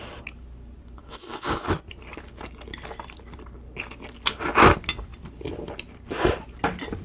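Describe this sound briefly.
Close-miked eating sounds: kalguksu noodles in hot clam broth slurped in several long, loud pulls, with chewing in between.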